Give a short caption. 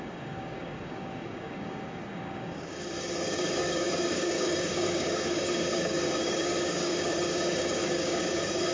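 Mazak Variaxis i-700T multitasking machine running.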